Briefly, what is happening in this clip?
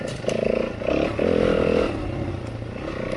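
Single-cylinder four-stroke dirt bike engine being ridden off-road.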